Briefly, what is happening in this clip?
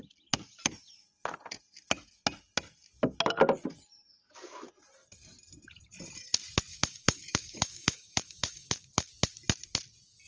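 Small hammer striking a heated galvanized steel pipe held in tongs.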